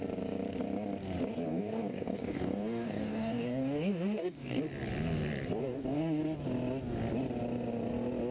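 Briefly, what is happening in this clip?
Yamaha YZ 125 single-cylinder two-stroke motocross engine at race pace, heard from onboard. It revs up hard again and again.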